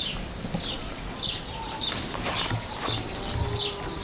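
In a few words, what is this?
pouring water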